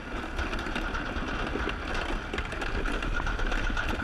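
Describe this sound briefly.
Summer toboggan sled running fast down a metal trough track: a continuous rolling rumble and rattle of the sled in the channel, with a steady hum running through it.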